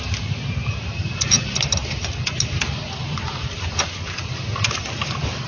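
Light metallic clicks and taps from small parts and tools being handled while fitting an ignition coil into a distributor, bunched about one to two and a half seconds in with a few more later, over a steady low background rumble.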